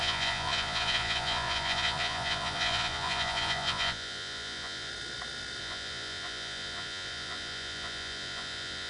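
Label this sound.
hard drive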